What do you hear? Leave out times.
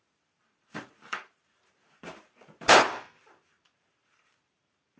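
Gold latex balloon squeezed under a bare foot, giving a few short, sharper sounds as the weight comes on.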